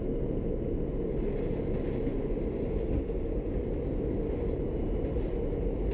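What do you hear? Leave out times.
R32 subway car running at speed on the A line: a steady rumble of wheels on rail with clicking over rail joints.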